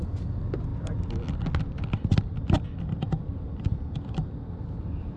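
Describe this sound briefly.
Irregular knocks and clatter of gear being handled aboard a fishing boat while a fish is on the line, over a steady low rumble.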